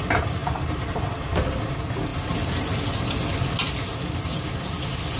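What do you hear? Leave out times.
Chicken stew simmering in a thick red broth as a wooden spatula stirs it.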